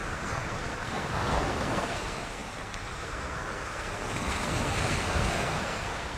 Platanias, Crete, sea at the marina
mics pointing to the sea
Platanias, Greece, 26 April 2019